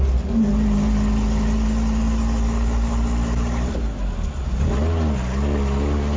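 Daihatsu Feroza's four-cylinder petrol engine running under way, heard from inside the cabin. The engine note is steady, then briefly drops away and wavers about three and a half to four and a half seconds in before settling again.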